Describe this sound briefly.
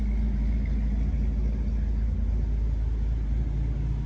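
1962 Chevrolet Nova's engine running at a steady idle after a cold start, a loud, deep rumble.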